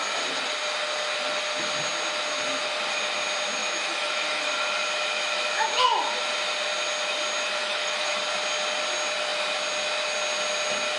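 Bagless canister vacuum cleaner running steadily, a constant motor whine over rushing air. About five and a half seconds in, a baby gives a short falling vocal sound.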